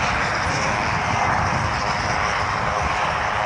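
Jet aircraft flying overhead, its engine noise a steady rush that is a little louder in the first half and eases slightly towards the end.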